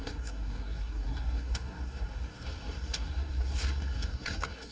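Close-up chewing of crunchy salad greens: irregular crisp crackles and clicks, with a plastic fork against a plastic bowl. A steady low rumble runs underneath and drops away near the end.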